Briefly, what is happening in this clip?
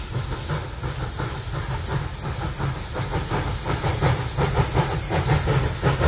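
Pennsylvania Railroad B4a-class 0-6-0 steam switcher No. 643 running by close with a short train of passenger cars.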